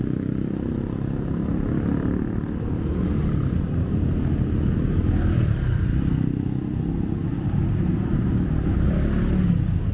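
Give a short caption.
Street traffic with motorcycles and cars passing, a loud, steady low rumble.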